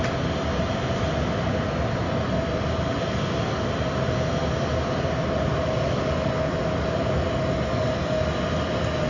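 Boeing 737-800's CFM56 jet engines running at taxi power: a steady low rumble with a steady whine over it.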